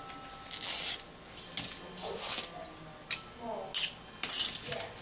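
Hand glass cutter scoring glass with short scratchy hisses, then pliers snapping the scored glass: one sharp crack about four seconds in, followed by small clicks and crunches as bits of glass break away.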